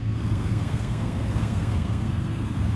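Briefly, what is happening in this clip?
Gas-engine inflator fan running steadily at full power, blowing cold air into a hot air balloon envelope during cold inflation.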